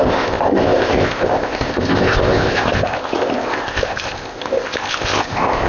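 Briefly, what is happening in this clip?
A hooked salmon splashing and thrashing in shallow water over stones as it is landed, in irregular bursts of water noise.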